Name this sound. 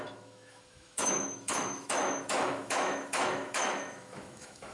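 hammer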